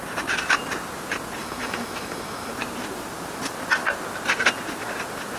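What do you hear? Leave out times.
Garden spade working into soil: faint scraping with a few short, sharp crunching clicks.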